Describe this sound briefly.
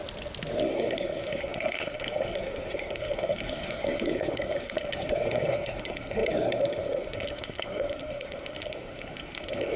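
Muffled underwater sound heard through a waterproof camera housing: a wavering water rush with many scattered sharp clicks and crackles.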